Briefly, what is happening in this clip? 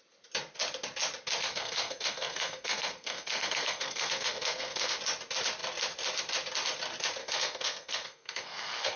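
1956 Smith-Corona Clipper manual typewriter being typed on.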